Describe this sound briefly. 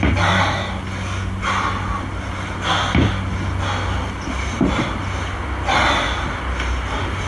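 Hard, rhythmic breathing of a man lifting a 24 kg kettlebell in repeated jerks.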